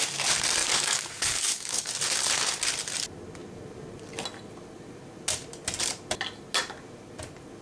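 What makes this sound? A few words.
parchment paper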